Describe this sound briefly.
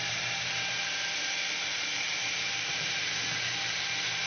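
FLEX electric stone polisher running steadily, its water-fed abrasive pad grinding across a wet stone surface to flatten it.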